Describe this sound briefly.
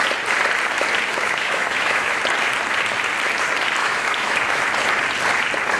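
Audience applauding steadily in a hall, a dense patter of many hands clapping.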